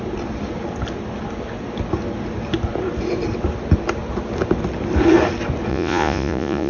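Hands squeezing and crunching a heap of loose cornstarch, with small scattered crackles at first, then louder crunching squeezes about once a second from about four and a half seconds in.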